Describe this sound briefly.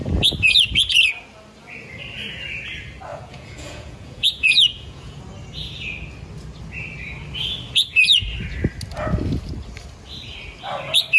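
Red-whiskered bulbul singing.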